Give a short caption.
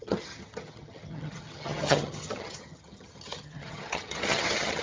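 A cardboard shipping box being opened and brown kraft packing paper pulled out and crumpled: irregular rustling and tearing.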